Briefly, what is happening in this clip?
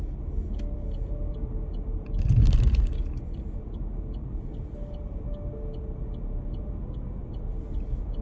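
Inside a moving car: the steady low rumble of engine and tyres on the road.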